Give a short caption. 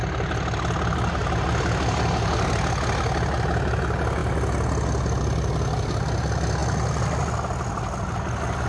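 Class 37 diesel locomotive with its English Electric V12 engine, working as it approaches and passes.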